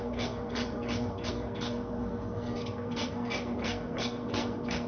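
Rapid repeated spritzes of a hand-pump oil spray bottle misting the plates of an electric contact grill, about four to five hissing pumps a second with a short pause midway, over a faint steady hum.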